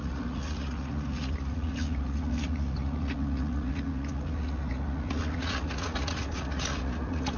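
Someone chewing McDonald's french fries, with many small wet clicks, over the steady low hum of a parked car running.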